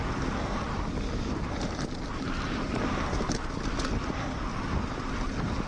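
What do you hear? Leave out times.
Mountain bike rolling fast down a dirt singletrack: wind buffeting the microphone and tyres running over dirt, with scattered clicks and clatters from the bike over bumps.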